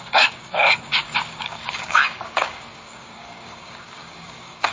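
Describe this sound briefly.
Small white Pomeranian-type puppy giving short yips and little play noises while it mouths and lunges at a hand.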